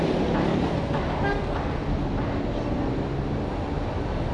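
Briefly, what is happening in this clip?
City street traffic: vehicle engines running and passing, with a steady low engine drone.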